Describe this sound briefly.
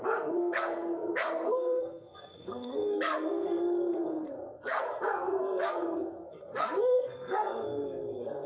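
Shelter dog howling: long wavering howls that slide up and down in pitch, a lonely dog crying for attention at a visitor's presence, mixed with many sharp barks.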